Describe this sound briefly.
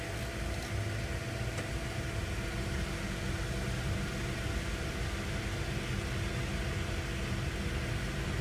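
Freight train of tank cars rolling through a road grade crossing: a steady low rumble, heard from inside a car waiting at the crossing.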